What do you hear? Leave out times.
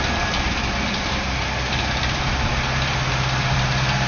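Ford 6640 tractor's four-cylinder diesel engine running steadily under load as it pulls and drives a rotary hay tedder across the field.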